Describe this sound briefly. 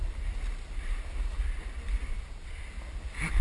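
Low rushing rumble of snowboards sliding through powder snow.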